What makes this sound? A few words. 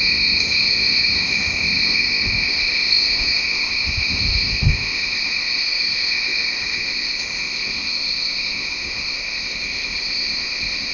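insects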